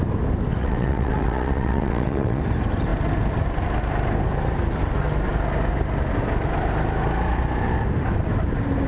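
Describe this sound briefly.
Go-kart engine running hard under the seat, heard on board.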